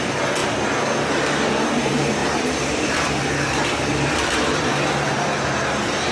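Vacuum cleaner running steadily while its floor head is pushed across a tiled floor, with a few faint clicks.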